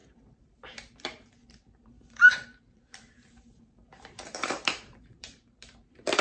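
Scattered clicks and rattles of a clear plastic bag's push-button clasp being pressed and worked by hand as it fails to open, with one louder short sound about two and a half seconds in.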